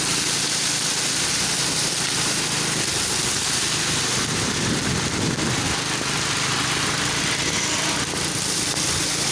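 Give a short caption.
Small motor scooter engine running steadily while riding through floodwater in heavy rain, under a constant hiss of rain and water from the tyres.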